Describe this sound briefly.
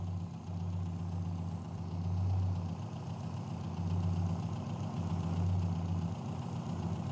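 Austin A-series four-cylinder engine idling steadily on its twin carburettors, a low even hum that slowly grows louder.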